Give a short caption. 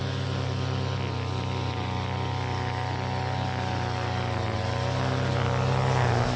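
Gas string trimmer fitted with an Edgit Pro edging wheel, its small engine running steadily at high speed while the line cuts along a concrete curb.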